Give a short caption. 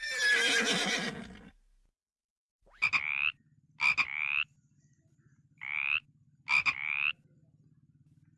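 A series of short animal calls cut one after another.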